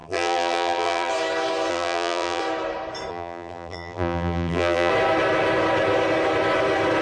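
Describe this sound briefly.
Train horns sounding long, steady blasts in a series of spliced clips, switching abruptly from one horn to the next.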